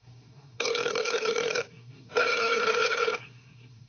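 Ringback tone of an outgoing call heard through a smartphone's speakerphone: two warbling rings, each about a second long, with a short pause between them.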